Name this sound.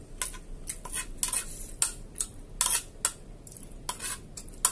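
spoon on plate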